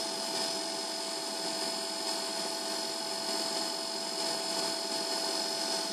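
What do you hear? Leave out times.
Emco Compact 5 CNC lathe running a light finishing cut on an aluminium backplate's spigot: the spindle and drive motors give a steady whine made of several fixed tones, while the tool reduces the spigot's front end.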